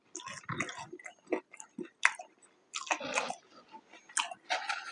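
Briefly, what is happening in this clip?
Close-miked chewing of McDonald's french fries: wet mouth clicks and smacks in short bouts.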